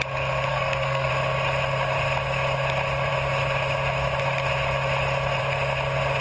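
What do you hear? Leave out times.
Honda CBR1000RR Fireblade's inline-four engine running at a steady road cruise, with wind and tyre noise.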